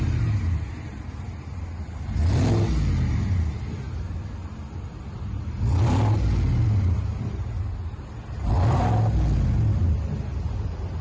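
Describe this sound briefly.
2020 GMC Sierra AT4's 6.2-liter V8 exhaust through a single-chamber V-tube muffler, with the factory resonators kept, giving a low rumble.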